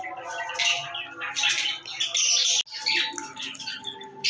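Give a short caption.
Caged rose-ringed parakeets chirping and squawking, with many short, high calls following one another quickly.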